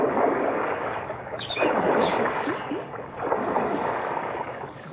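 Water swishing and gurgling around a thatch-roofed wooden country boat as it is pushed along with long bamboo poles. The rushing sound swells and eases every couple of seconds.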